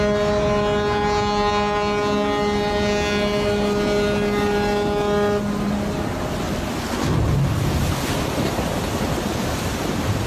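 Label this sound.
ship horn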